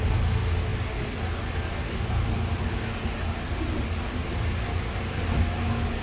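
Steady low rumble of a bus's engine and running noise, heard from inside the bus.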